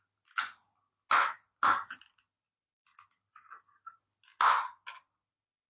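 Hard plastic clicking and knocking as the two halves of a solar flip-flap flower's pot shell are handled and pressed together around its mechanism: a few short, sharp snaps, the loudest about one, one and a half and four and a half seconds in, with lighter ticks between.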